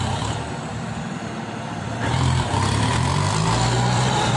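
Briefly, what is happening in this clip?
Kubota M9540 tractor's diesel engine working through mud with a rotary tiller attached, its low hum rising and falling in pitch in places.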